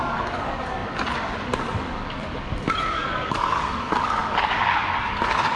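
Pickleball paddles striking the hard plastic ball: about half a dozen sharp pops, irregularly spaced.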